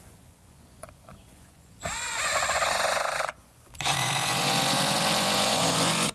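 Milwaukee cordless impact driver driving screws into timber battens: two runs of rapid hammering, the first starting about one and a half seconds in with a rising whine as the motor spins up and lasting about a second and a half, the second longer and stopping near the end.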